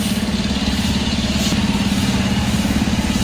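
A combustion engine idling steadily close by: an even, unbroken drone with a fast regular pulse.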